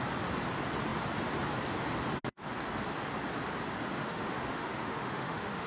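Muddy floodwater rushing in a fast torrent over a road, a steady, even rush of water noise. It drops out for a split second about two and a half seconds in.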